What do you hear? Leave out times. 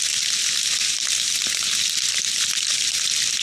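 Steady rain falling in a forest: a faint, even hiss made of a dense patter of individual drops.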